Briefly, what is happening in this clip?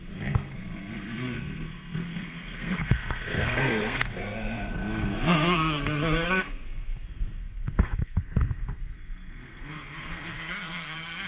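Husqvarna 125 motocross bike's engine revving up and down through the gears while riding a dirt track.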